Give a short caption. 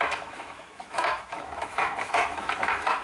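Small clicks and rattles of hand tools and hardware as a screwdriver works the screws out of an electric shower's plastic pressure-switch housing.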